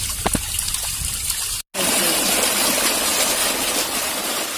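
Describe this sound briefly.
Water jetting and spraying through gaps in a dam's closed iron sluice gate, a steady rushing noise, forced out by a reservoir nearly full to overflowing after rain. The sound breaks off abruptly for an instant several times.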